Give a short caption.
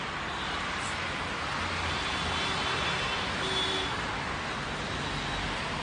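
Road traffic: cars driving past on a highway.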